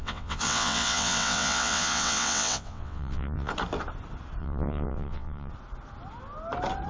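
Cordless power tool running for about two seconds with a steady motor whine as it undoes the wiper arm nut. Scattered knocks and handling thumps follow, with two short rising squeaks near the end.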